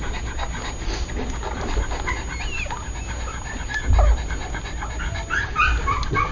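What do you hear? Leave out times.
Newborn Cavalier King Charles Spaniel puppy giving faint, short high squeaks in a few scattered clusters, over soft handling rustle from being held in a hand.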